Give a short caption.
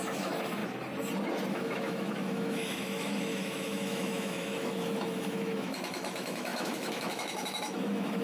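Hydraulic rock breaker on a JCB 3DX backhoe loader hammering rock with fast, continuous blows.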